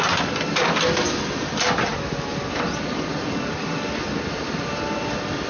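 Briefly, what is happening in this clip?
JCB 3DX backhoe loader's diesel engine running steadily under work.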